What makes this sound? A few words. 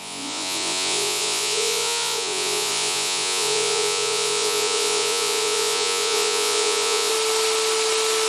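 CNC router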